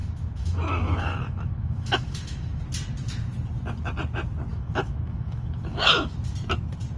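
Blue-and-gold and red macaws making low, raspy growling sounds: a drawn-out one about half a second in and a louder, short one near the end. Sharp clicks and taps are scattered between the calls.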